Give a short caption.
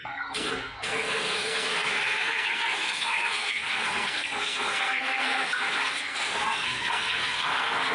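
Compressed-air spray gun hissing steadily as it blasts cleaning spray into the empty rear axle housing, flushing out iron dust and metal particles.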